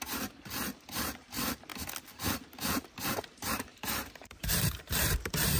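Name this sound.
scraping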